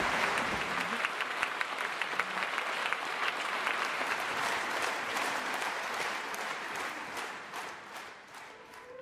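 Concert audience applauding. It is loud at first and thins out to scattered individual claps near the end.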